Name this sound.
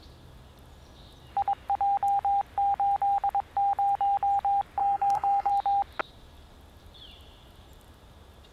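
radio scanner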